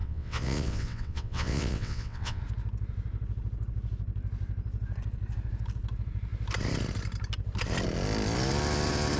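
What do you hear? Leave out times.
Small petrol engine running with a steady low drone and several brief surges.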